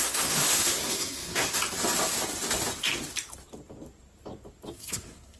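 Soft rustling and handling noises with a few light taps, fading to almost nothing about halfway through.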